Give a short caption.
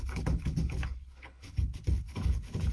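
A 4-inch microfiber paint roller rolled back and forth over a wet-primed door panel: quick repeated rubbing strokes with a low rumble from the door.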